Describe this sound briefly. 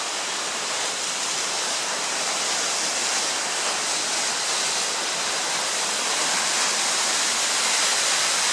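Ocean surf churning and crashing in a narrow rocky inlet: a loud, steady rush of foaming white water.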